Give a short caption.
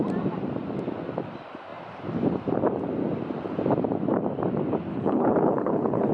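Wind buffeting the camera microphone in irregular gusts, with people's voices mixed in.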